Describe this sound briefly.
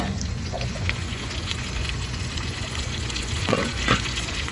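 Hassa curry cooking in a pot on an outdoor gas burner, a soft steady sizzle and bubble under a low rumble. A few short knocks.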